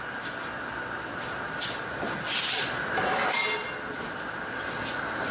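Kitchen utensils and cookware being handled: a few knocks and a clink, the sharpest about three and a half seconds in, over a steady faint hum.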